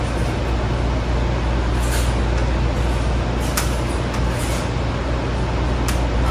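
Dreo Nomad One tower fan running steadily on the third of its four speeds: an even rush of air, measured at about 56 decibels, with a few faint clicks.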